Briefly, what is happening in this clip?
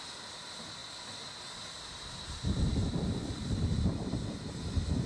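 Steady steam hissing from the 1877 Avonside 2-4-0 side-tank locomotive L 509.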